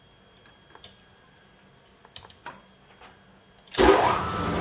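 A few light clicks and taps as a workpiece is adjusted in a metal lathe's chuck. About four seconds in, the lathe is switched on and starts running with a sudden loud rush of machine noise, its pitch rising as it comes up to speed.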